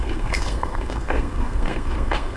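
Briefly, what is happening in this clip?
Close-miked chewing of soft pastry, with many small wet clicks and lip smacks.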